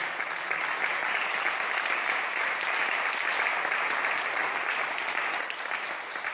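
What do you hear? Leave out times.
Audience applauding, a dense, even applause.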